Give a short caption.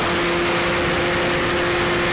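GWS Stearman RC model biplane in flight, heard from a camera on its airframe: the electric motor and propeller hum steadily, stepping slightly up and down in pitch with the throttle. A constant rush of wind on the microphone runs underneath.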